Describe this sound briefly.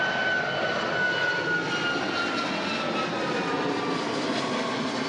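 Jet airliner passing close by.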